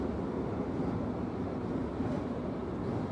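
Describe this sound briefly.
Long intermodal freight train of container and tank wagons rolling past, a steady noise of wheels running on the rails.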